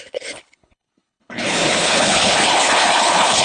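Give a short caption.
Scraping strokes over the cast-iron mating surface of the pump's lid, clearing off old gasket material.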